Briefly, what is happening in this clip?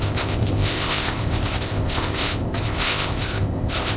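Aluminium foil crinkling and crackling as it is pulled from the roll and pressed down over a glass baking dish, over a steady low hum.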